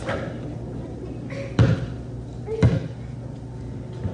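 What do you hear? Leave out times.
A basketball bouncing on a concrete driveway: three loud bounces.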